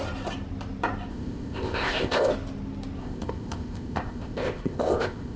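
A spoon scraping and knocking against the side of an aluminium pot as thick fermented dosa batter is scooped out, in a few separate strokes, over a faint steady hum.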